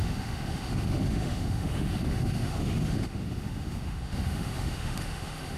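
John Deere 6920 tractor's six-cylinder diesel engine idling while the tractor stands still, a steady low rumble.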